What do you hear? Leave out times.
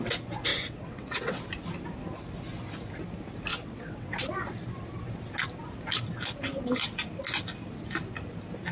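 Close-miked chewing and crunching of chicken gizzard curry and rice eaten by hand, heard as sharp, irregular crunches and mouth clicks.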